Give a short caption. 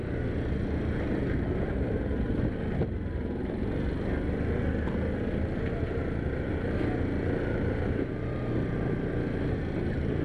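Yamaha Grizzly 700 ATV's single-cylinder engine running under way on the trail.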